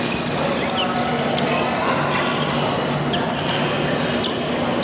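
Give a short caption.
Busy badminton hall: short sharp squeaks of shoes on the court mats and now and then a racket hitting a shuttlecock on nearby courts, over background voices and a steady low hum.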